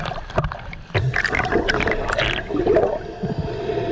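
Water sloshing and splashing close to the microphone, with uneven rushing and several sharp bumps.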